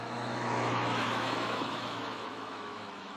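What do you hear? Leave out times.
A motor vehicle passing by on the street.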